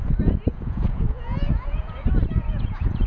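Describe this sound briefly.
Children's high voices calling out unintelligibly over an uneven low rumble of wind buffeting the microphone.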